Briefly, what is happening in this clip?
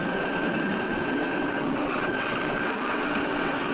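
Drivetrain of a mini RC crawler.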